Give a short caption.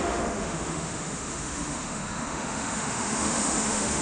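Road traffic on a city street.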